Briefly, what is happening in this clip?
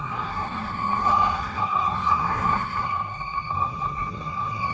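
Fire engine siren sounding a long wail whose pitch slowly falls.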